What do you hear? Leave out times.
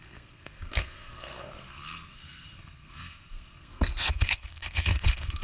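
Handling noise on an action camera: faint rustling.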